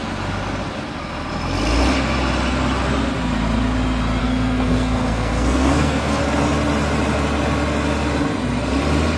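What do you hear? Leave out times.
Foton wheel loader's diesel engine running under load, its note rising and falling as the machine drives and works the bucket.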